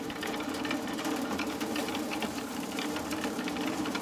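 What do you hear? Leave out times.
Portable cement mixer running, its drum turning with water and a little gravel churning and rattling inside, which keeps the paddles and the inside of the drum from caking with concrete between loads.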